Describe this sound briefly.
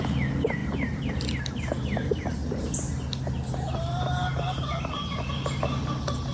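Chickens clucking while feeding.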